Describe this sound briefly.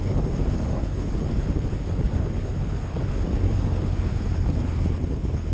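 Steady heavy wind noise on the microphone of a motorcycle riding at road speed, with the bike's engine and road noise running underneath.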